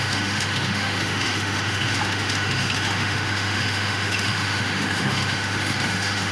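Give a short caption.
Aquarium air stone bubbling steadily in the water, with a steady low hum underneath and a few faint ticks.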